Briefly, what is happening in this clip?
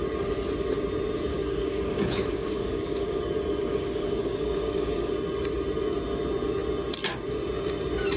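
Brother industrial lockstitch sewing machine sewing piping onto cloth.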